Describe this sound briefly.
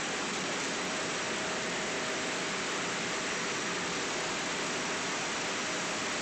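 Web-fed printing press running at speed.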